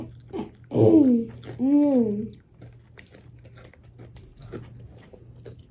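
Close-up chewing and crunching of fried chicken, with small mouth clicks throughout. About a second in, a boy hums two drawn-out 'mmm's of enjoyment, the loudest sounds here.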